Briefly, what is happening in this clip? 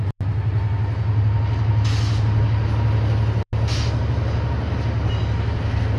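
A diesel-hauled KiwiRail train passing close by.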